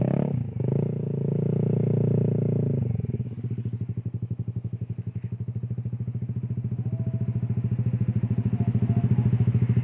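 Yamaha NMAX scooter's single-cylinder engine running through an aftermarket F2Racing exhaust. It is held at high revs for about three seconds, with a brief dip near the start, then drops back to an evenly pulsing idle.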